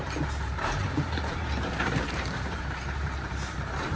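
Tata truck's diesel engine idling steadily with a low rumble.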